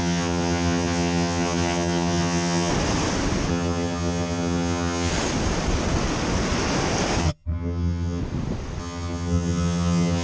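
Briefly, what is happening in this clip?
Surf breaking on a sandy beach, with wind buffeting the microphone.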